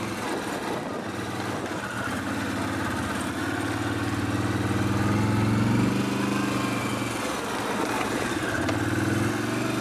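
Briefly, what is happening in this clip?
ATV engine running while riding a dirt trail, its pitch rising and falling with the throttle.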